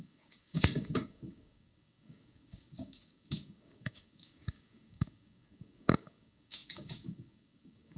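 A kitten pouncing after a feather wand toy on a hardwood floor: irregular taps and thumps of paws and toy on the wood, the loudest about a second in.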